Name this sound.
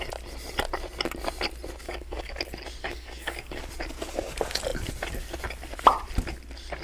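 chewing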